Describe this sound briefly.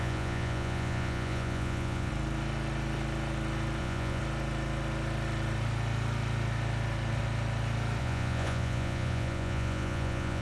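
Huskee log splitter's small gas engine running steadily, with a few short knocks.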